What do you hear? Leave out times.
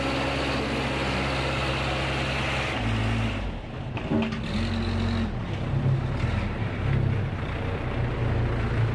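Heavy vehicle engine running steadily.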